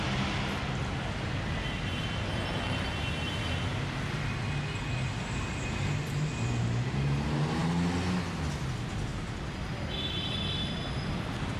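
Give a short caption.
Busy street traffic: vehicle engines running close by in a steady rumble.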